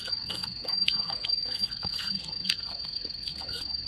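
A cricket trilling steadily on one high note, with scattered soft clicks from eating by hand.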